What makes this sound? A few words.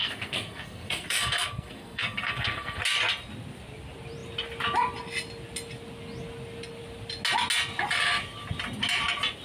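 rebar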